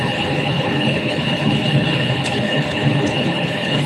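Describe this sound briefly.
A steady droning hum with several held tones over an even rumble, unchanging throughout, like a motor or machine running.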